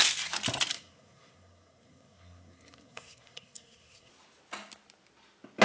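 Foil wrapper of a Kinder Surprise chocolate egg crinkling and tearing loudly as it is unwrapped, stopping about half a second in. Then soft clicks and rustles as the chocolate shell is handled and broken open, and one short loud rustle just before the end.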